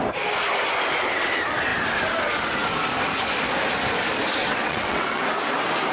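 Alpha Jet trainers flying past low in a display, a steady jet roar with engine whines that fall in pitch as the aircraft go by.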